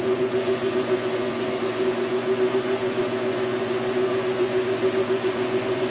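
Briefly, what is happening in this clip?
Precision Matthews metal lathe running steadily, its spindle drive giving an even hum with a few fixed tones, while a small carbide boring bar cuts to enlarge the hole in a washer held in the chuck.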